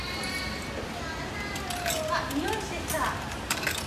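Coins going into a coffee vending machine's coin slot: a few short, sharp clicks over a steady low hum, with a brief voice about halfway through.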